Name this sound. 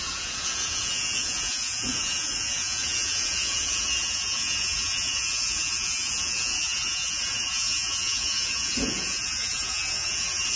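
angle grinder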